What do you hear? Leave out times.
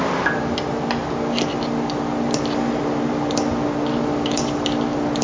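Light, irregular metal-on-metal clicks and ticks as the tip of a small steel tool works around inside an oily bearing sleeve.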